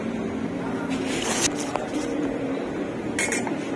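Kitchen dishes handled: a few short clinks and scrapes, the longest about a second in and a briefer one near the end, over a faint steady hiss.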